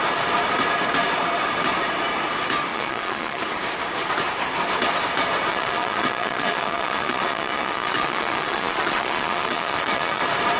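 Dapol O gauge model Terrier locomotives hauling a freight train on Peco track: a steady electric motor hum over the rolling noise of the wheels. Sharp clicks come about every half second to second as the wheels pass over the rail joints.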